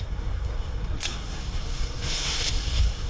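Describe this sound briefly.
Secateurs snipping through a thin forsythia stem just above a pair of buds.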